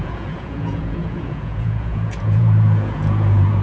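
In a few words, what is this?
motor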